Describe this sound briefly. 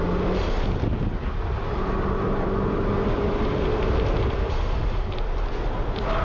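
2012 Mazdaspeed3's turbocharged four-cylinder engine driven hard, its note rising and falling with the throttle, under heavy wind buffeting on an outside-mounted microphone.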